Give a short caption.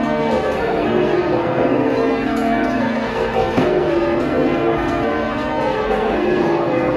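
York Minster's ring of twelve church bells, cast in 1925 with a 59 cwt tenor, rung full-circle by a band on ropes. The bells strike in quick, even succession, each row falling in pitch from the treble down to the heavy tenor, repeated row after row.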